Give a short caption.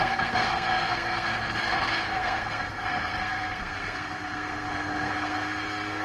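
Motorcycle engine running steadily at cruising speed, with wind and road noise on the bike-mounted microphone.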